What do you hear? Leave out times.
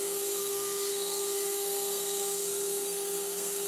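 Electric spindles of an eight-spindle CNC wood router running with a steady whine, their bits engraving lines into a wooden board with a hiss of cutting.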